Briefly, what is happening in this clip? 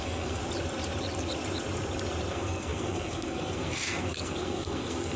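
Water dribbling and lightly splashing as small crabs are cleaned by hand over a steel pot of water.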